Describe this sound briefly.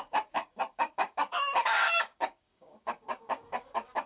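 Domestic rooster clucking in a rapid run of repeated calls, with louder crowing calls among them, after a pigeon's last coo.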